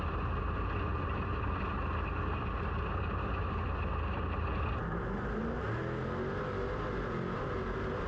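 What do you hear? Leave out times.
Sprint car engines running at speed on a dirt track.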